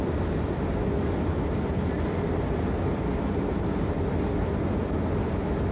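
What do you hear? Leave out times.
Steady low hum and rumble of a long escalator running, heard from on its moving steps.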